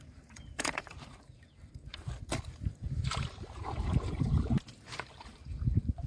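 Small wooden boat being moved through flooded, weedy water: a few sharp knocks against the hull with low sloshing and rumbling of water around it.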